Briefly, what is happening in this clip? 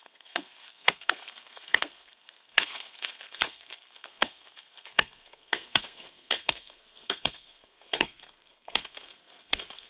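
Repeated chopping, a blade striking wood.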